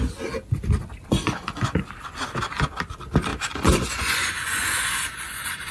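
Hand-sewing through card stock with a needle and thread: small scratches and clicks, one sharp click about three and a half seconds in, then a steady rasping hiss of thread drawn through the card for about two seconds.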